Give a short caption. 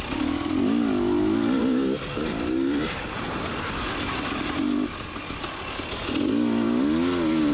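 KTM 300 TPI two-stroke single-cylinder dirt bike engine under a rider, the throttle opened in about six strong bursts with the pitch wavering up and down, dropping back to a rougher, lower running between them.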